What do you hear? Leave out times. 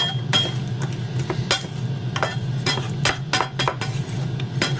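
A wooden spatula stirring and scraping a mix of fried mushrooms, onions and crushed crispbread in a frying pan, with irregular knocks and clicks against the pan. A steady low hum runs underneath.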